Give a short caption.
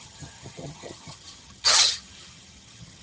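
Pug snuffling and breathing.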